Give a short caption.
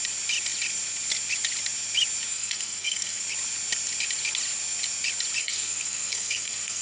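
Biscuit joiner's motor running with a dust-extraction vacuum hose attached: a steady high whine with fast light ticking.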